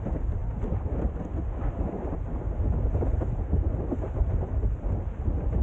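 Wind buffeting the camera microphone in a steady low rumble, mixed with the rushing and crackling spray of a windsurf board planing across choppy sea.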